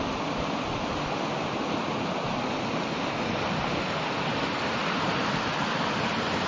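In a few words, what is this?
river rapids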